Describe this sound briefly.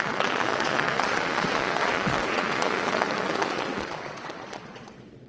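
Audience applauding.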